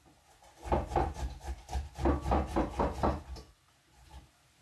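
Hard, unripe tomato rubbed on a hand grater: a run of about eight harsh rasping strokes, about three a second, stopping about three and a half seconds in. The tomatoes are so firm and 'wooden' that they grate like a raw potato.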